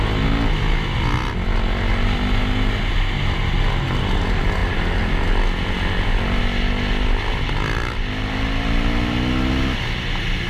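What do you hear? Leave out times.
Dirt bike engines running and accelerating through the gears, the pitch climbing again and again and dropping at each shift, with wind rushing over the microphone.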